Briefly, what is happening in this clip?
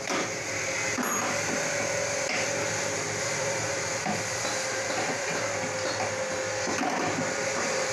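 Metal tools clinking and knocking inside the under-seat compartment of a Honda Activa scooter as its inner bolts are undone.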